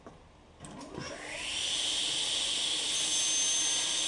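Table saw motor switched on about half a second in, whining up to speed in about a second and then running steadily with a hiss and a steady hum.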